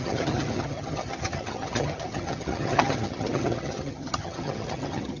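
A flock of domestic pigeons flapping their wings as they fly down from a rooftop, a dense clatter of wingbeats that starts at once and thins out near the end.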